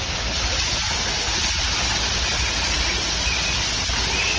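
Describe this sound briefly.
Steady outdoor hiss over a low rumble.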